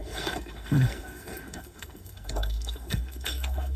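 A person chewing and biting food up close, with small clicky mouth sounds and a short low thump about a second in. A low steady rumble comes in about halfway through.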